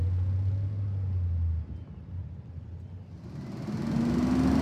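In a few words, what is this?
garbage truck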